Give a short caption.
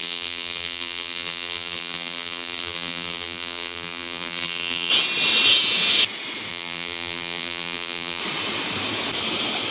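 A steady, high-pitched, shrill chorus of insects in tropical vegetation.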